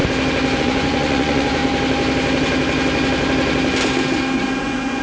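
Mori Seiki SL-403CMC turning center's live milling tool spinning at 1500 rpm, a steady hum of several tones, over the low, fast pulsing of a shop air compressor. About three and a half seconds in, a short hiss of air comes as the compressor shuts off; the pulsing stops and the live tool keeps running alone.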